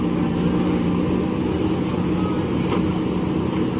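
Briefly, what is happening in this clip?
Diesel engine of a JCB backhoe loader running steadily under load while the backhoe digs mud, with occasional short knocks.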